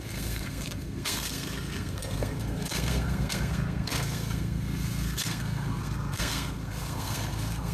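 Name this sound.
breaking branches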